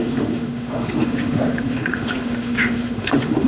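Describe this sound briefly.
Butter simmering in a pan as it is cooked down into ghee.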